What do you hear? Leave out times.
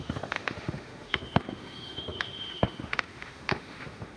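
Fireworks going off: irregular sharp bangs and pops.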